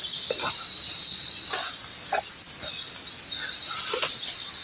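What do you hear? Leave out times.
Forest insects droning in a steady, high-pitched chorus.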